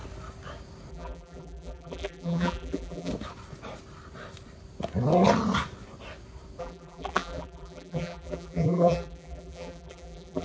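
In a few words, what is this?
dog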